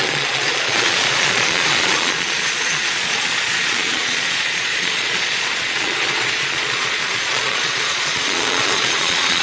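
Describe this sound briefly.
HO-scale model freight train with a Trix DB V60 shunter running along the track.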